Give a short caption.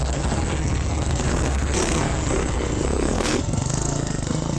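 Off-road dirt bike engine running and revving up and down several times, with clattering and scraping from riding over rough ground and brush.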